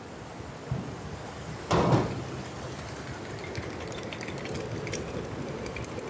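Steady rush of river rapids, with a loud knock a little over one and a half seconds in and then a run of small clicks and taps as cooked seafood is tipped out of a glass jar into a large aluminium pot.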